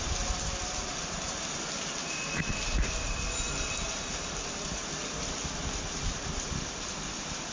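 Steady rain falling and splashing on wet stone paving, with two sharp knocks close together about two and a half seconds in.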